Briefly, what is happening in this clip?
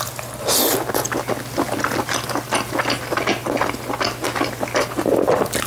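Close-miked eating of budae-jjigae with ramen noodles: steady chewing with wet mouth clicks, and now and then a louder slurp of noodles and broth.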